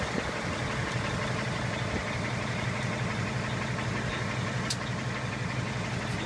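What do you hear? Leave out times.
Kenworth utility truck's diesel engine idling steadily with a low throb.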